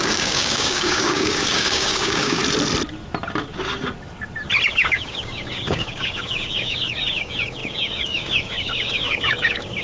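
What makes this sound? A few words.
chickens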